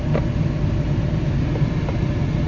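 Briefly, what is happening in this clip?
Nissan Grand Livina's engine idling steadily, with a few faint clicks of a screwdriver fastening the plastic steering-column cover.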